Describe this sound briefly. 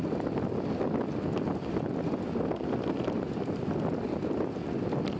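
Wind buffeting the microphone of a camera mounted on a moving bicycle: a loud, steady rumble with scattered faint ticks.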